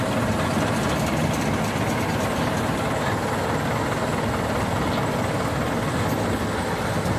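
Sugarcane harvester and the tractor hauling the cane wagon beside it, working through standing cane: a steady, heavy diesel engine drone mixed with an even machinery rush.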